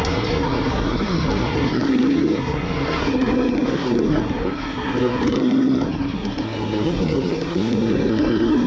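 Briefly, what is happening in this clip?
Dirt bike engine heard up close from the riding bike itself, its pitch climbing and dropping again and again as the throttle is opened and closed through the gears on a dirt trail.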